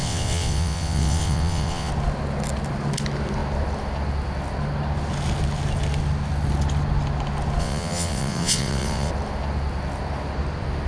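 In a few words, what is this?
engine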